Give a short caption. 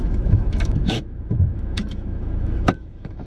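Steady low rumble inside a car's cabin, with a few sharp clicks and knocks scattered through it.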